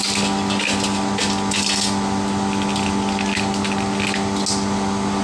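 Hands rubbing and scraping Chinese onion (kiệu) bulbs in a metal bowl, giving short rustling scrapes that come thickest in the first two seconds and then now and then, over a steady low hum.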